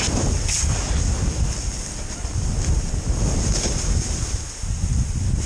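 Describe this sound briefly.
Wind buffeting the microphone of a GoPro-style action camera while skiing downhill, with the skis hissing and scraping through chopped-up powder snow.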